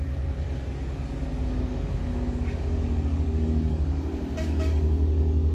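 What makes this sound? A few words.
truck engine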